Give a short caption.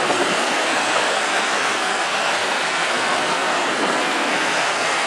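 Steady hiss of floodwater splashing and spraying from the wheels of vehicles driving through a flooded street.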